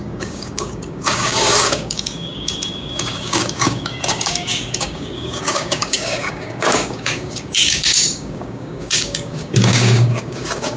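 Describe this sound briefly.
Paper-and-cardboard shipping package being opened by hand.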